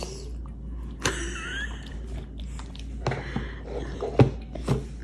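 A toddler's bowl knocking on a high chair's plastic tray: a few separate knocks, the loudest about two thirds of the way in. A short squeak that slides up and down comes about one and a half seconds in.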